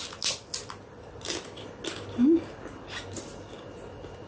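Chewing a mouthful of kerupuk, a slightly soggy Indonesian cracker, with a few soft crunches in the first two seconds. About two and a half seconds in comes a short hummed 'mm'.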